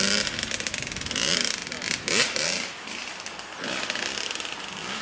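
Kawasaki KX100 two-stroke single-cylinder dirt bike engine revving up and down through the throttle as the bike rides away, growing fainter.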